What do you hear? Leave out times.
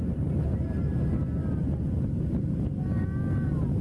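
Cabin noise of a Boeing 737-700 during the takeoff roll and lift-off: its CFM56 turbofan engines at takeoff thrust, heard from a seat over the wing as a loud, steady, deep rumble. Faint high wavering tones come and go a few times above it.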